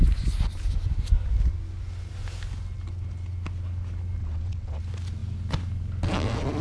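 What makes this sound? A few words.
zipper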